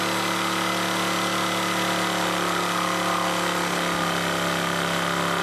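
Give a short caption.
Reciprocating saw cutting through old barn wall boards, its motor running steadily at full speed.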